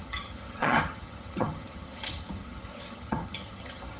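Cleaver chopping through rabbit joints onto a wooden cutting board: one sharp chop about half a second in, a lighter knock just under a second later, and a couple of faint knocks near the end.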